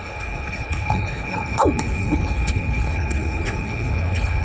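Insects trilling in one steady high note over a low outdoor rumble. About two seconds in, a single short cry falls in pitch.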